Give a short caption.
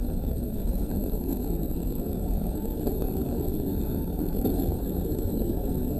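KiHa 40 diesel railcar heard from its cab while running along the track.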